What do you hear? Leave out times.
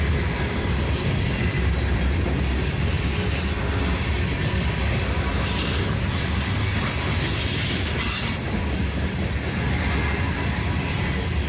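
Norfolk Southern covered hopper cars of a grain train rolling past at speed: a steady rumble of steel wheels on the rails, with occasional sharp clicks.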